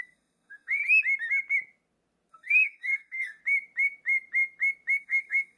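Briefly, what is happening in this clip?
Male cockatiels singing: short whistled phrases with pauses between them, many breaking into quick runs of short repeated notes.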